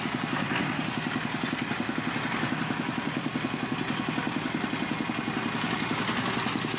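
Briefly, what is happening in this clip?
Construction machinery engine running steadily with a fast, even chugging pulse.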